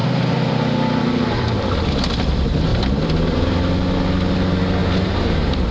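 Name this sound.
gyroplane engine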